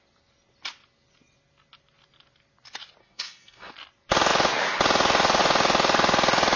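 Fully automatic Glock 17 pistol firing: a short burst about four seconds in, a brief break, then a long continuous stream of very rapid shots. A few faint clicks come before the firing.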